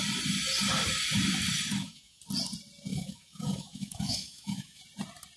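Laptop keyboard keys being tapped in quick, irregular succession as each key is tried to check that it works. There is a faint hiss under the first two seconds, and it cuts out.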